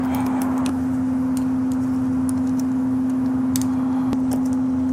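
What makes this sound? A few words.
hum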